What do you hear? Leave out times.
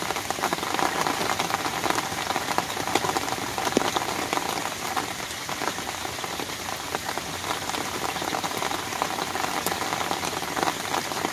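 Steady rain falling on an umbrella canopy overhead: a dense, even hiss of countless small drop taps that doesn't let up.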